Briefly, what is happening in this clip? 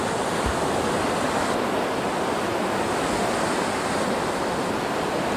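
Lake surf washing steadily against the shore, a continuous rushing noise with no breaks. A thin high hiss fades in and out above it.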